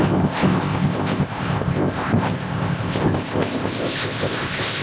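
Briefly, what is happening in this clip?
Steady low engine drone of a ferry under way, with wind buffeting the microphone.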